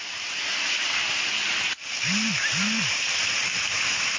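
Heavy rain pouring down in a steady hiss. It cuts out for an instant about one and a half seconds in and comes back slightly louder, and just after that two short low tones rise and fall in pitch.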